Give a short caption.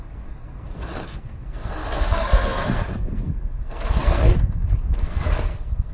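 Electric motor of a Beta electric mini motocross bike whirring in four short bursts as the throttle is worked.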